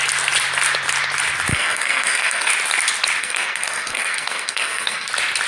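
Audience applauding: many hands clapping irregularly. A low hum underneath stops about one and a half seconds in.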